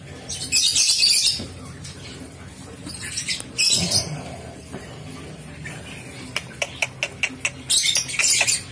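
Dry grass nesting material in a wooden nest box rustling in short scratchy bursts as a hand feels through it, with a run of quick sharp clicks in the second half.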